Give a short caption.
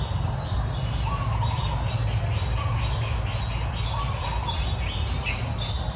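Outdoor ambience of birds chirping and calling many times over a steady low rumble.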